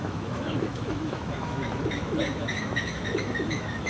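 Birds calling: a run of short, high chirps repeated several times a second, starting about halfway through.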